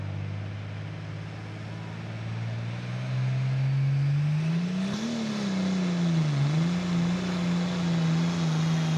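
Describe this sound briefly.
Pulling tractor's engine revving up and held at full throttle through a pull, with a high whine building over it.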